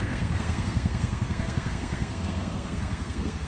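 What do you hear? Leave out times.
Honda Activa 125 scooter's single-cylinder engine running.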